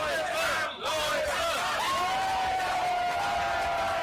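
Wrestling crowd chanting and shouting together in short repeated calls, going over into one long drawn-out shout from about two seconds in.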